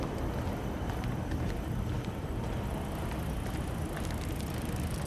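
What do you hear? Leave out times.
Steady outdoor background noise, mostly a low rumble, with a few faint ticks.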